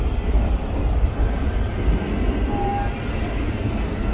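ČD class 193 Vectron electric locomotive with its passenger train moving slowly alongside the platform: a steady low rumble with a few faint high tones.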